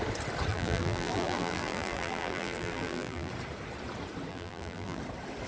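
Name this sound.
waves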